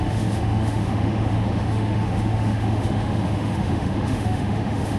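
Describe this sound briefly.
Steady low hum of a parked car idling with its climate fan running, heard from inside the cabin.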